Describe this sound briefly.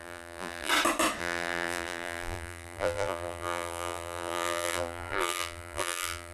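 Kitchen knife blade scraping finely chopped onion off a plastic chopping board into a steel pot, in several short rasping scrapes.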